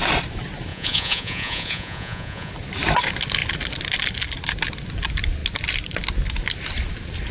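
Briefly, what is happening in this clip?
Handling of stainless steel camp cups and a flask.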